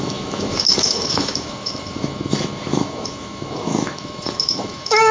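Domestic cats being handled on a bedspread: soft rustling, a sharp click about a second in, and near the end a short, steady, whining meow from a cat, lasting under half a second.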